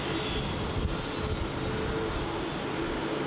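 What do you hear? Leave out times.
Airbus A321neo jet engines (CFM LEAP-1A turbofans) running with a steady hum over a broad rush of engine noise.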